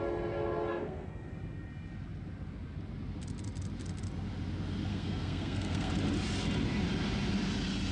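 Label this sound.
diesel locomotive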